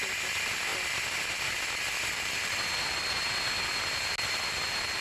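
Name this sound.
rocket engine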